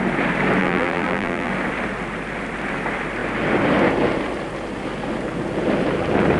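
Rushing sea and boat noise on an old wartime film soundtrack, steady and hissy, swelling about four seconds in and again near the end. A faint low hum fades out about two seconds in.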